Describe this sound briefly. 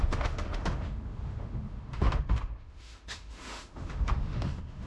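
Newly installed sectional garage door being raised by hand on its first test after the torsion springs were wound, its rollers rumbling and clacking along the metal tracks.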